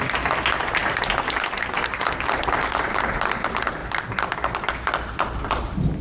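A small audience applauding with dense hand clapping that thins out and stops about five and a half seconds in.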